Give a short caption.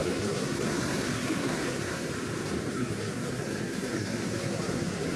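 Ocean surf washing up the beach.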